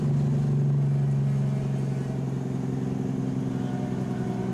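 Semi truck's diesel engine pulling hard under throttle, a loud steady drone that comes on suddenly and climbs slightly in pitch as the truck gathers speed.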